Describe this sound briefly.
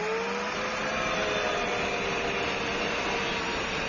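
Hand-held angle grinder cutting a ceramic wall tile.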